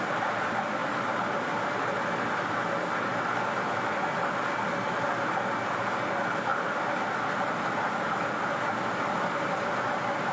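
Air-mix lottery ball machine running: its blower makes a steady rushing noise as it blows the numbered balls around inside the clear chamber to mix them for the draw.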